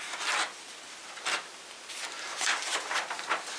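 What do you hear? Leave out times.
Paper rustling as a model kit's printed instruction manual is unfolded and its pages handled: a series of soft, short rustles.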